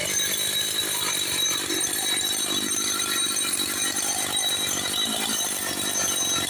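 Husqvarna chainsaw's two-stroke engine running steadily, without a break.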